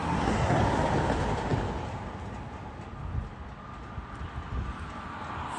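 A steady low rumble of background noise, loudest about half a second in and easing off somewhat after that.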